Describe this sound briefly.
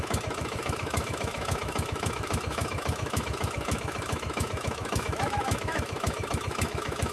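A small outrigger fishing boat's engine running steadily under way, a fast, even chugging beat.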